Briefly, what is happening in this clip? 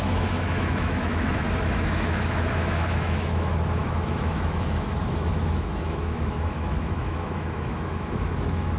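Steady highway road noise heard from inside a car cruising at speed.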